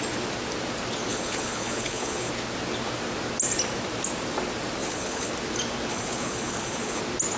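Northern cardinal chip calls: a few short, sharp, high chips that drop slightly in pitch, the loudest about three seconds in, another near the end, with fainter ones between, over a low steady hum.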